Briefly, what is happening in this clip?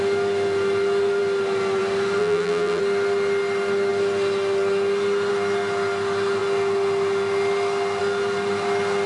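Martin Jetpack's ducted fans and two-stroke V4 engine running at flight power.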